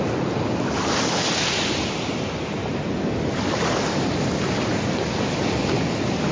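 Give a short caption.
Atlantic surf breaking on the beach: a steady wash of waves.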